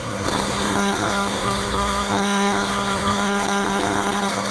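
Steady electrical mains hum, a buzz made of many evenly spaced overtones, with no speech.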